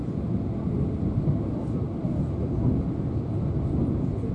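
Steady rumble of a passenger train carriage in motion, heard from inside the coach: wheels running on the track with the low noise of the car body.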